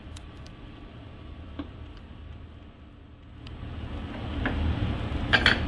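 Kitchen utensils and dishes handled while soup is served: a few light ticks over low room noise, then near the end several sharp clicks and clinks.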